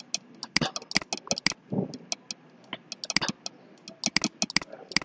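Irregular light clicks and taps from handwriting input on a computer, several a second in uneven clusters, as an annotation is written on screen.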